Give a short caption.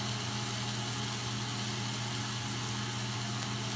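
Two marinated filet mignon steaks searing in hot grapeseed oil in a nonstick frying pan.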